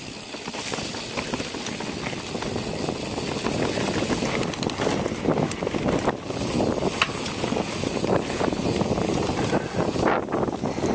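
Giant Trance 29 full-suspension mountain bike riding fast down a dirt singletrack: steady tyre and rolling noise with constant quick rattles and knocks of chain and frame over the bumps, and wind rushing over the microphone.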